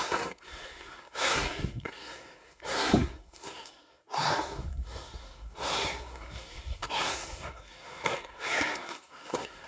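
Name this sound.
footsteps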